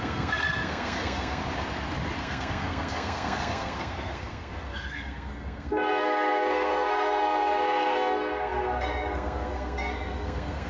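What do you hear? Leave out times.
A train rumbles along the track, its wheels clicking over the rails.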